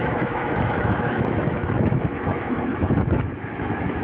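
A helicopter's turbine engines and rotor running at full power as it lifts off and climbs away, with rotor downwash buffeting the microphone.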